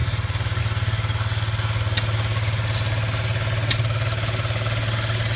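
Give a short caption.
Antique engine running steadily with a low hum.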